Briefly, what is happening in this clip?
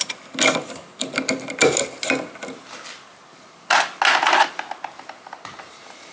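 Small steel parts of a Stgw. 57 trigger mechanism being fitted into the trigger housing by hand: irregular metallic clicks, taps and scrapes.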